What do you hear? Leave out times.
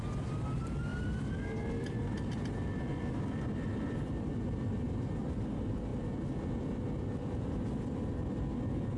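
An Airbus A320's IAE V2500 turbofan, heard from inside the cabin beside the engine, spools up for takeoff.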